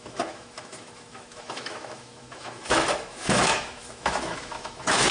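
Sheet-metal cover panel of a Sony five-disc CD changer being handled and lifted off its chassis: a few light clicks, then two loud bursts of clatter, one about three seconds in and one near the end.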